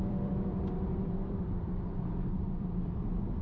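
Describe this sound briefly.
The 2023 Honda Civic Type R (FL5)'s turbocharged 2.0-litre four-cylinder engine, heard inside the cabin at speed.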